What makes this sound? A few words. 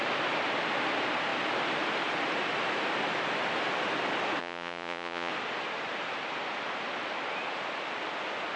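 running water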